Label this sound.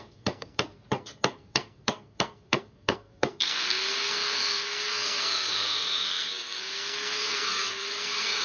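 angle grinder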